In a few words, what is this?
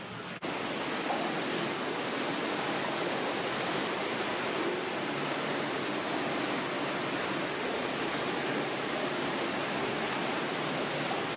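running water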